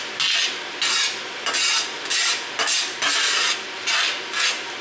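Metal spatula stirring and scraping thick mushroom gravy around a stainless steel skillet, in regular strokes about twice a second.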